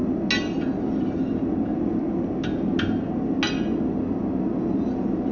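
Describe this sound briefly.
Hammer striking a forged iron scroll laid over the anvil: about five irregularly spaced blows with a bright metallic clink.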